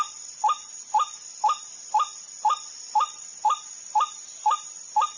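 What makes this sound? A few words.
waterhen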